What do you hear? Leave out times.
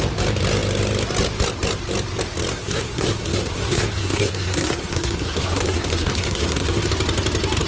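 Liberty V12 aero engine running through open stub exhaust pipes, a steady loud drone at idle.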